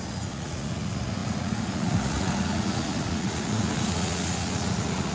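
Road traffic passing, with the low, steady engine drone of a Freightliner box truck moving along with the cars, a little louder from about two seconds in.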